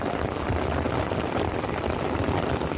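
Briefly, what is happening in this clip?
Heavy rain falling steadily, a dense patter on wet ground.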